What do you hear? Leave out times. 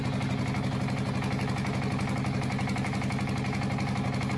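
An engine runs steadily and loudly.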